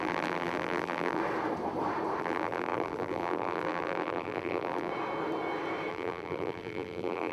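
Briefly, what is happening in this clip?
The dance's sound score.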